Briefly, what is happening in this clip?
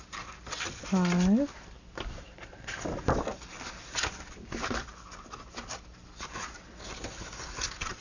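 Folded paper pages and card stock being handled, shuffled and tapped together: repeated rustling and sharp paper clicks and scrapes, with two short murmured syllables from the person working.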